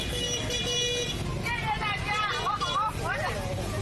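Motorcycles idling in a group with a steady low rumble. A horn sounds for about a second near the start, then voices call out over the engines.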